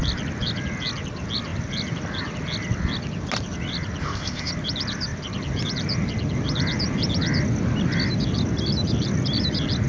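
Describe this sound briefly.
Oriental skylark calling in a long, unbroken stream of rapid high notes, over a steady low rumble.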